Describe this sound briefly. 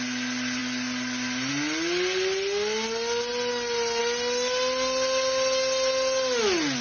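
A brushless outrunner motor (2206, 2300 kV) spinning a 3D-printed folding propeller, its whine and prop hum rising and falling with throttle.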